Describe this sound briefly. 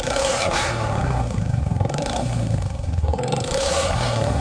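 BS4 Royal Enfield Bullet's single-cylinder engine running at idle with a steady beat from the chrome exhaust.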